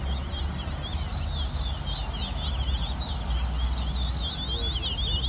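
Caged bullfinch (the Trinidad name for the chestnut-bellied seed finch) singing a fast, unbroken run of high, quick up-and-down whistled notes, growing denser and louder near the end, over a steady low rumble.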